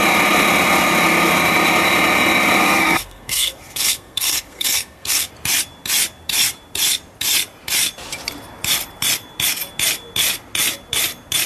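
A steady mechanical drone that cuts off abruptly about two and a half seconds in. Then a wire brush scrubs forged steel on an anvil in quick back-and-forth strokes, about two a second, cleaning off forge scale, and stops near the end.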